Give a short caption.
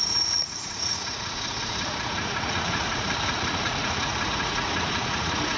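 Mack dump truck's diesel engine idling steadily amid street traffic.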